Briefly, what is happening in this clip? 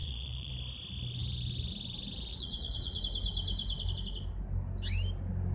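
Canary singing.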